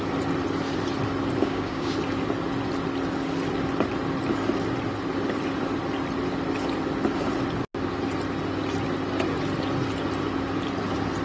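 Wooden spatula stirring macaroni through thick cheese white sauce in a non-stick pan, a soft wet, sloppy churning, over a steady low hum. The sound drops out briefly about seven and a half seconds in.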